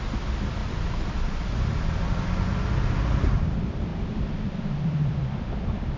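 Ford Bronco being driven: a steady rumble of engine and tyres with wind noise on the microphone. The higher hiss drops away a little past the middle.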